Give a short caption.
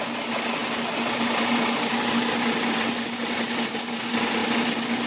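Belt sander running steadily with a constant motor hum, while a small block of wood is held by hand against the moving belt and sanded round into a knob.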